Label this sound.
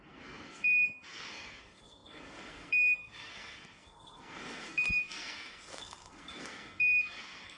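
beeper collar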